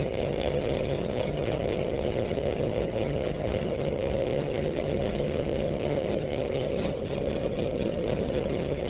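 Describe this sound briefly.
Steam locomotive running along the line, heard close up from the side of the engine: a steady, dense noise of its running gear and exhaust.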